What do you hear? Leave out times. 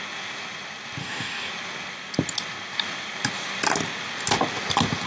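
Sharp plastic clicks and snaps from rubber loom bands and a hook against the pegs of a Rainbow Loom.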